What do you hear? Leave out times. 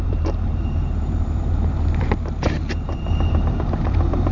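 Heavy construction machinery's diesel engine running with a steady low drone while a crawler crane lifts a precast concrete panel.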